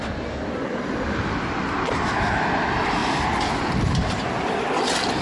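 Steady outdoor background noise with no speech. There is a sharp click about one and a half seconds in and a dull low thump about three and a half seconds in.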